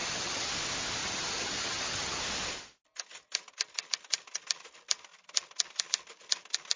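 A steady hiss of TV static for almost three seconds that cuts off abruptly, followed by typewriter keys clacking, about five strokes a second.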